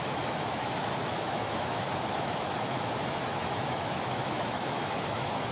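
Steady rushing roar of a flood torrent: fast muddy river water crashing past in a continuous, even wash of noise.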